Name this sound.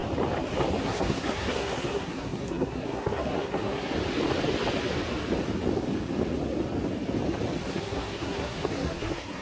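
waves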